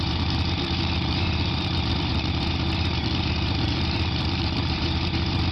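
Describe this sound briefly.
New Hemi V8 drag-racing engine idling steadily and loudly while being tested.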